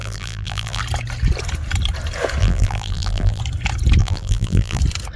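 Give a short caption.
Rainwater trickling and pouring through a gap between bricks into a muddy puddle, over a low rumble with scattered small clicks and knocks.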